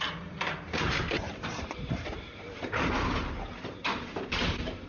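A few sharp knocks and thumps: two about a second in, a louder one with a short scrape around three seconds, and another near four and a half seconds.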